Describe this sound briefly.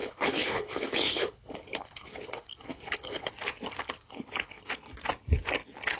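Close-miked chewing of a mouthful of pork kimchi jjigae, with kimchi, tofu and pork, crunching and wet mouth clicks.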